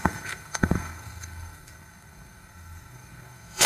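One loud, sharp bang near the end as a charged high-voltage capacitor discharges through a small oval TV speaker, blowing apart its voice-coil wires, with a short ringing tail. A few faint small clicks come before it.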